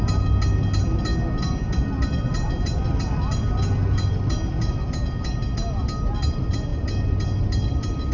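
Railroad crossing-signal bell ringing steadily, about three strikes a second, each strike ringing on at the same pitch, while the crossing is active and the gate arms rise.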